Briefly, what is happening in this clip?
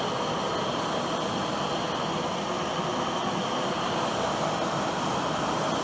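High-velocity propane forge burner running flat out: a loud, steady jet-like rush of burning gas, with a faint high whistle running through it.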